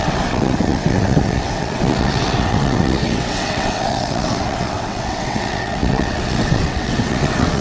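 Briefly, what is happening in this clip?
Mitsubishi F-2B fighter's F110 turbofan running at low taxi power as the jet rolls past: a steady rumble and hiss with a faint high whine.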